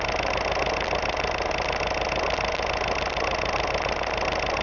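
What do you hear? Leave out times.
Steady mechanical whirring hum made of several held tones, with frequent short clicks throughout.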